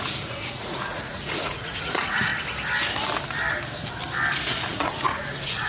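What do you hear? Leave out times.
Hands crushing and crumbling dry, gritty grey clods of earth, with sharp crunches over a steady sandy rustle of loose grit.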